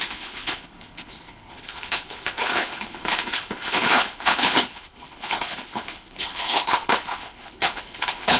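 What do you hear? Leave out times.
Bubble wrap and plastic packing rustling and crinkling in irregular bursts as it is handled and pulled away from a packed clock.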